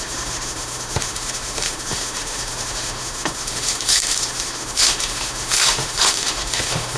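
Trading cards being handled by hand on a wooden table: cards sliding and rubbing against each other and being set down, with scattered light clicks and a few short rustles. The sharpest tap is about four and a half seconds in.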